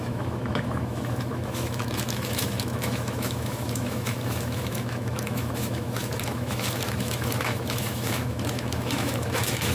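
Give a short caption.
Crab soup boiling in a stainless steel pot, a constant patter of small bubbles popping and crackling over a steady low hum.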